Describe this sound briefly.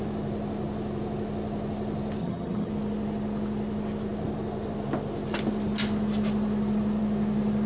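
Bus engine and radiator cooling fan heard from inside the saloon.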